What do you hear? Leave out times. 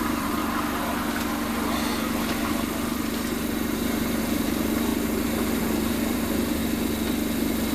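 Vintage narrow-gauge electric train running, heard from aboard: a steady hum over a rolling rumble.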